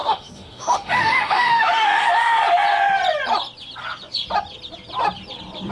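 A rooster crows once, a long steady call of about two and a half seconds that drops in pitch at the end, starting about a second in. Chicks peep around it.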